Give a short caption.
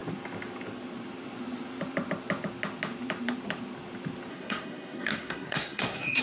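3D-printed PolyMax PLA hook creaking and crackling as it is pulled under rising load.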